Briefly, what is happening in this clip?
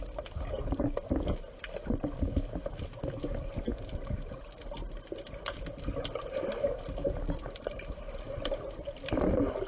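Underwater sound from an action camera in its waterproof housing: muffled water rushing and bubbling around the case.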